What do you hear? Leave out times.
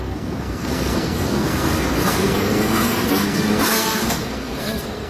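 Several small youth motocross bikes running and revving on an indoor dirt track, their engine notes rising and falling as they accelerate and back off.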